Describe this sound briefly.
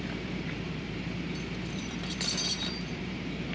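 Rollback tow truck's engine idling steadily.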